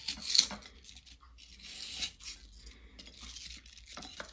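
Small kitchen knife cutting and scraping through apple flesh, trimming off leftover peel and core in short, faint strokes, one louder stroke about half a second in.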